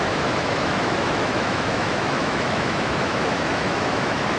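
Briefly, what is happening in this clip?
A whitewater mountain stream rushing over boulders: a loud, steady, even hiss of water.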